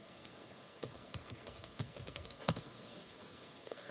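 Typing on a computer keyboard: a quick run of key clicks from about a second in until nearly three seconds in.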